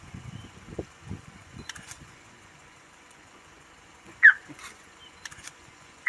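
A young warthog squeals twice from inside its burrow, short, sharp cries falling in pitch and about two seconds apart, as a leopard digs it out. Low rumbling and a few knocks fill the first two seconds.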